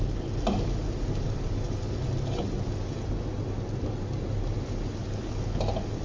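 Food frying in oil in a pan, a steady sizzling hiss, with a few light metal clicks of a spatula.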